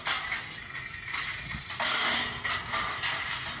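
Irregular metallic clanks and clicks from steel scaffolding pipes being put together into a stage frame, loudest about two seconds in.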